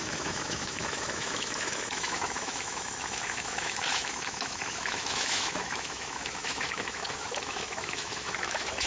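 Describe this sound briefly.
Soup boiling in a pan over a wood fire, a steady bubbling.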